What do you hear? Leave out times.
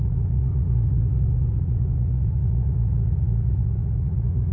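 Car running, heard from inside the cabin: a steady low engine and road drone.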